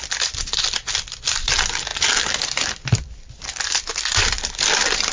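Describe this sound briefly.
Foil wrappers of 2015 Panini Prizm football card packs being torn open and crinkled by hand, in repeated bursts with short pauses between.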